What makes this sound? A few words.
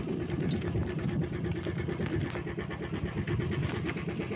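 vehicle engine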